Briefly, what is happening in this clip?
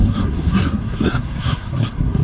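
Belgian Malinois dogs vocalising in a run of short, repeated sounds while tussling over a rubber tyre.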